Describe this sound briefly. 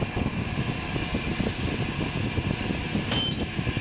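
Steady drone of running injection moulding machinery.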